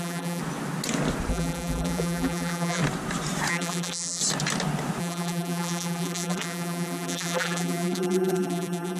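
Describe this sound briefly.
Plastic clicks and rustling from hands working a wiring connector and pressing a switch into a car's plastic dashboard switch panel: scattered sharp clicks.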